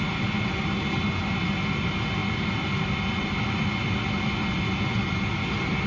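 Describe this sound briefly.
Cabin noise of a Boeing 777-300ER on final approach, heard from a window seat over the wing: a steady low rumble of airflow and GE90 turbofan engines, with steady high whining tones on top.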